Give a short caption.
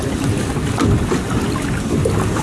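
A fishing net being hauled in by hand over the side of a wooden boat.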